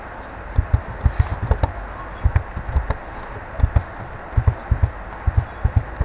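Typing on a computer keyboard: an uneven run of key taps, about three or four a second, heard mostly as dull thumps.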